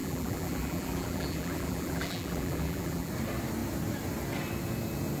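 Conveyor machine for quilted padding panels running: a loud, steady mechanical rumble with a constant hum.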